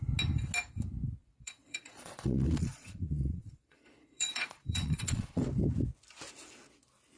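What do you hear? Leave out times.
A ring spanner on the crankshaft sprocket bolt of a VW petrol engine, clinking and knocking as the crankshaft is turned over by hand in about eight separate pulls. Each pull brings a heavier knock or rub along with sharp metal clicks as the spanner is worked and reset.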